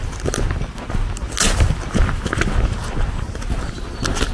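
Footsteps crunching along a dirt and gravel lane, with one sharper, louder crack about one and a half seconds in.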